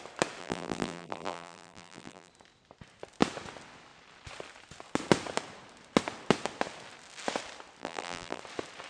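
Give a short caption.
Fireworks going off at many spots at once: a near-continuous run of sharp bangs and pops at irregular intervals, with crackling and hissing between them.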